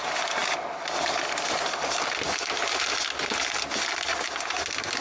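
Crinkly plastic wrapping handled at close range, a dense crackling with many small clicks. A low hum comes in near the end.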